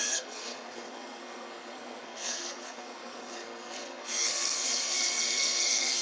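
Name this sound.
toy robot motor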